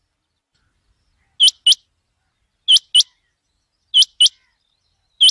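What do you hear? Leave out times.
Rain quail calling.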